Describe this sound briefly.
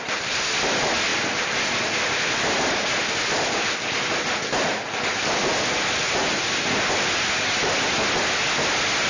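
Fireworks going off overhead in rapid succession.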